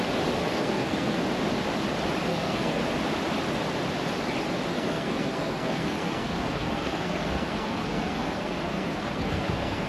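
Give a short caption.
Steady rushing background noise with no distinct events, heaviest in the low-mid range.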